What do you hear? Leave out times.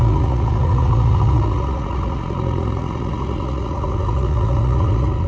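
JCB 3DX backhoe loader's four-cylinder diesel engine running as the machine works soil, its note and loudness rising and falling with the load.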